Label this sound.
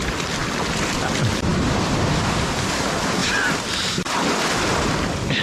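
surf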